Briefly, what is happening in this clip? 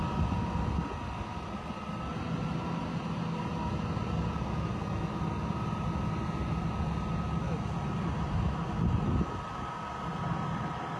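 Engine of a 1993 Seagrave aerial ladder fire truck running steadily while it powers the aerial ladder being raised, with a steady whine over the engine note.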